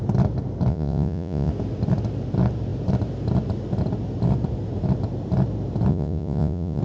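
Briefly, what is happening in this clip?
Traxxas Slash 2WD electric RC truck driving.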